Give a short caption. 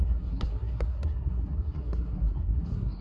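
Football kicked and touched during a passing and dribbling drill on artificial turf.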